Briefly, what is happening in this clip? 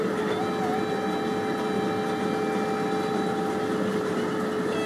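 Vehicle driving through a road tunnel: a steady roar of road and engine noise, with long held tones on top that shift pitch now and then.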